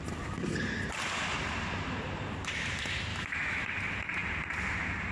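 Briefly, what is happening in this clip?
Badminton rally.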